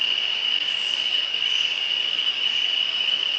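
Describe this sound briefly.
Steady high-pitched drone of rainforest insects.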